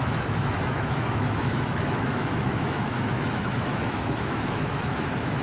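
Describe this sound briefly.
Tornado winds blowing hard, a loud, steady rushing noise with no let-up.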